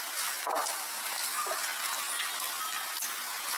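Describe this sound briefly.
Baby monkey suckling at its mother's nipple, making soft wet smacks and clicks.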